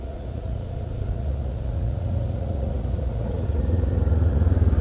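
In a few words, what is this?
motorcycle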